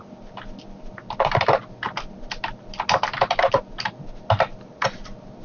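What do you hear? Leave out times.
Typing on a computer keyboard: short runs of quick keystrokes with pauses between them.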